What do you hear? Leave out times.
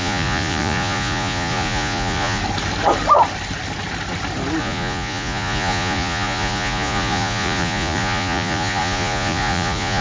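Steady trickle of water running into a koi pond.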